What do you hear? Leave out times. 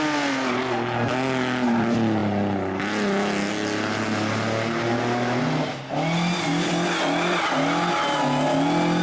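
Historic rally car engines revving hard through tarmac bends, pitch climbing and dropping again and again with gear changes and lifts.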